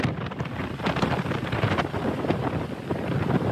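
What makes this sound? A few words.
wind noise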